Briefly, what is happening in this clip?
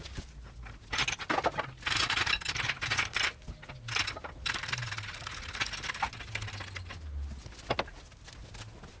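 Scattered metal clinks, knocks and scrapes from hand tools and engine parts as an engine is unbolted and freed under an engine hoist.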